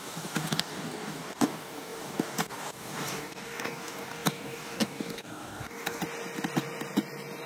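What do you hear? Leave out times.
A hot-air nozzle blows steadily while a metal tool scrapes and chips shattered back glass off an iPhone frame, with many small clicks and crackles of glass breaking away.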